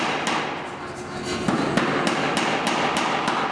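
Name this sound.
power hammer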